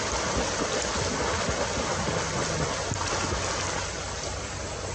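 Steady splashing of river water as a child swims with kicking strokes and others wade through it.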